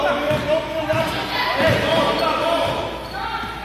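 Basketball dribbled on a gym floor, several bounces under half a second to a second apart, echoing in the large hall, with shouting voices over it.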